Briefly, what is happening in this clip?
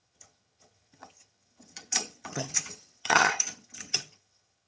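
Drill press running and drilling a quarter-inch hole through a Snapper mower's clutch disc.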